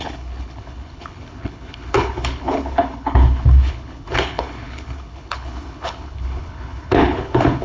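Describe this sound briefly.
Scattered clacks and knocks of acrylic plates and the plastic die-cutting and embossing machine being handled.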